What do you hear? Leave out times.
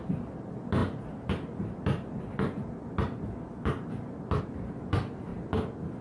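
An inflated ball being juggled on bare feet and legs.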